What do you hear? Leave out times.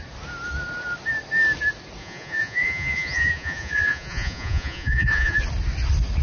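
A person whistling a slow tune of clear notes that glide a little.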